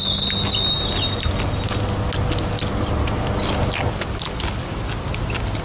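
Scattered small clicks and rustles of a hand picking wild strawberries among leaves and dry grass. A bird chirps a short trill near the start and again at the end.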